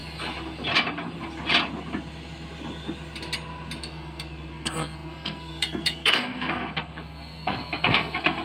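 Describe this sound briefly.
Tata Hitachi 220 LC excavator's diesel engine running steadily as the bucket digs into and scrapes the sandy pit sides.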